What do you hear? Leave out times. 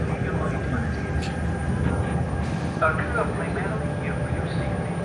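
Steady low rumble of a car ferry's engines running at the slipway, with people talking around and a laugh late on.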